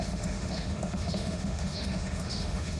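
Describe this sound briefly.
Water pouring steadily into a concrete fish pond from its circulation system, over a low steady hum.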